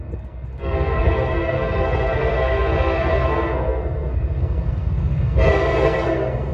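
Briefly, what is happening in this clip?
Air horn of a freight train's lead EMD SD70MAC locomotive sounding a long blast, a short blast and another long blast.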